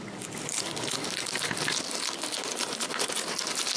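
Homemade mesh stress ball filled with water beads being squeezed in the hand: a dense run of small crackling, crinkling clicks as the beads shift against the balloon and netting, starting about half a second in.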